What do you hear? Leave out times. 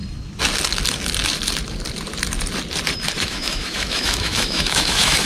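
A small bird repeating short high chirps over a low outdoor rumble.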